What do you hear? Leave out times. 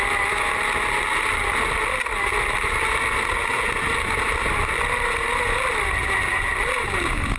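Carcross buggy's motorcycle engine running hard at high revs, its pitch rising and falling over and over with throttle and gear changes, heard through an onboard camera.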